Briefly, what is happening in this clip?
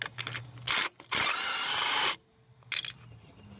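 Impact wrench in about four short, loud bursts, spinning the 17 mm nuts off an engine mount bracket, with metal clicks of a ratchet between the bursts.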